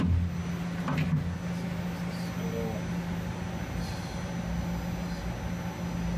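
2003 Daewoo Puma 2000SY CNC lathe humming steadily while powered up. There is one sharp clack about a third of half a second in and a few lighter knocks about a second later.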